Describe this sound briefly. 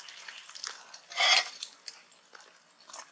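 Egg frying in a pan, crackling irregularly.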